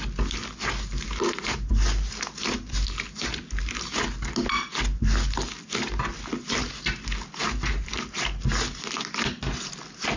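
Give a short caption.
Hands squeezing, folding and kneading sticky slime: a dense, irregular run of small wet clicks, pops and crackles.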